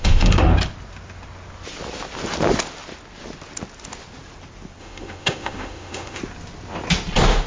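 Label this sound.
door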